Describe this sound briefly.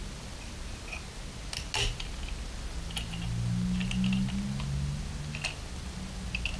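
Hands handling a plastic cordless LED work light: rubbing and handling noise with a few sharp plastic clicks.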